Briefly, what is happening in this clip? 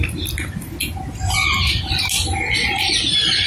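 Birds chirping repeatedly, short quick calls, with scattered small clicks.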